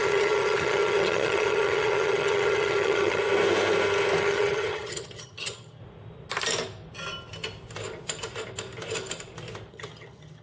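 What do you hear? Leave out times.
Bench drill press motor running steadily while its bit bores into a melamine-faced chipboard panel.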